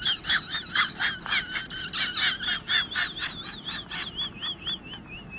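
A rapid series of high, whistle-like chirps, about four to five a second, each wavering up and down in pitch.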